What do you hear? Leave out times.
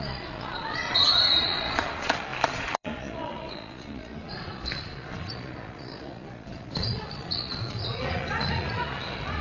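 Basketball game sound in a large echoing gym: a ball bouncing on the hardwood, and players' and spectators' voices calling out indistinctly throughout.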